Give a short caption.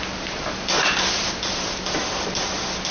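Airbrush with a siphon-fed bottle of yellow paint spraying in repeated short spurts of hiss as the trigger is pressed and released.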